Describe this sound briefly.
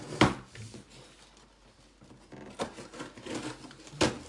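Packaging being handled in an opened flat-pack box: cardboard, plastic film and polystyrene crinkling and crackling.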